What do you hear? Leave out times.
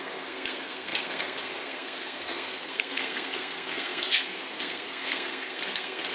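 Onions and green capsicum sizzling steadily as they stir-fry in hot oil in a steel wok, with a steel spoon now and then clinking and scraping against the pan as they are stirred.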